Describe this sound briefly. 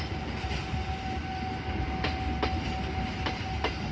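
Sawunggalih passenger train's coaches rolling past at departure speed, wheels clicking steadily over the rail joints.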